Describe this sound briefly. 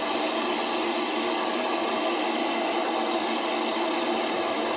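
Steam locomotive, Southern Railway S15 No. 847, hissing steam loudly and steadily.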